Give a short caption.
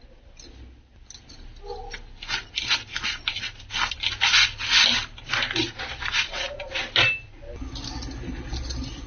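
A spoon stirring grated cabbage and carrot in a plastic bowl.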